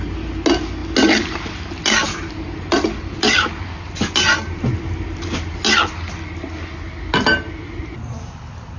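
Metal spatula stirring pork and cabbage in a metal wok, about nine sharp scrapes and clanks against the pan at irregular intervals. The clanks stop about seven and a half seconds in.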